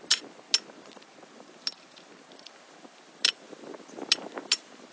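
A handful of sharp, irregularly spaced metal clinks as hand tools knock against the metal body of a scroll AC compressor during teardown.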